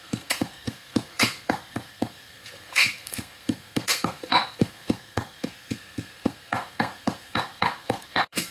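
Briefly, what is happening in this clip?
Wooden pestle pounding lemongrass, chilies and shallots in a stone mortar.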